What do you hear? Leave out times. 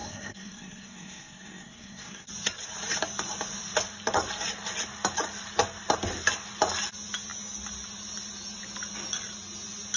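Vegetables frying in oil in an aluminium kadai, a steady sizzle with a metal spoon scraping and clinking against the pan as it is stirred.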